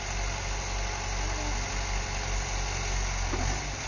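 Diesel engine of a Bull Challenger CH 76 backhoe loader running steadily under load while the backhoe arm digs and lifts a bucket of sand.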